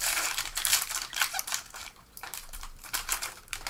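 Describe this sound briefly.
A foil trading-card pack being torn open and the cards slid and flicked through by hand: crinkling and papery rustling in irregular bursts.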